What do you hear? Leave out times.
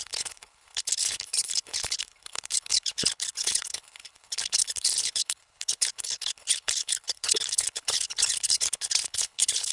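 Quick, dense small clicks, taps and crinkles as the original iMac keyboard's plastic membrane sheet and metal backplate are handled and fitted back together, with a few brief pauses.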